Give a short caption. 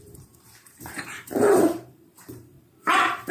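Boston Terrier barking.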